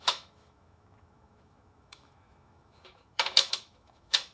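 Metal fixture parts and a flat bar being set down and placed on a perforated steel welding table top, making separate clicks and clinks: one sharp click about a quarter second in, a faint tick near two seconds, a quick run of clinks around three and a half seconds and a last one near the end.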